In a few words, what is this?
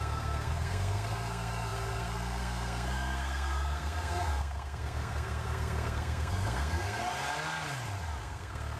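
motorcycle engine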